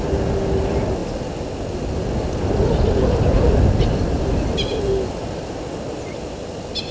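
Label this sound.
birds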